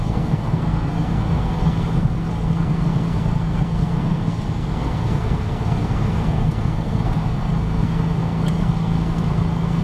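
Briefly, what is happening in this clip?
1966 Porsche 912's air-cooled flat-four engine running steadily under load while the car cruises, heard from inside the cabin.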